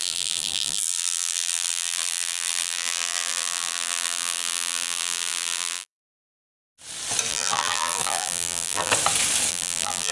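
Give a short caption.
Dough buns sizzling as they fry in a little olive oil in a stainless steel pan, with a metal spatula scraping and tapping against the pan.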